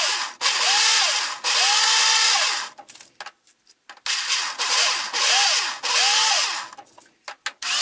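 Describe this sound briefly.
Countertop blender grinding hard, dry pieces into powder, run in a string of short pulses that each spin up and wind down.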